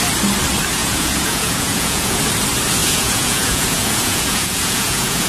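Strong storm wind and heavy wind-driven rain, a steady loud rushing noise.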